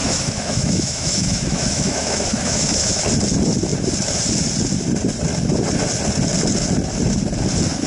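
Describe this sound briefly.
Snowboard sliding over snow: a continuous rough scraping rush from the board on the snow, with wind buffeting the board-mounted microphone, rising and falling unevenly.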